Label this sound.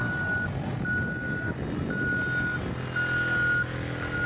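backup beeper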